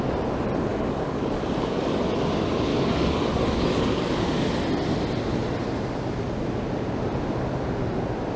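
Small ocean waves breaking and washing up the sand at the shoreline, with wind on the microphone. One wave swells loudest about three to five seconds in.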